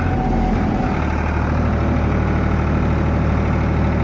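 Farmtrac 50 tractor's three-cylinder diesel engine running steadily at about 1500 rpm with no load. Its note settles about a second in after the hand throttle is set, then holds even.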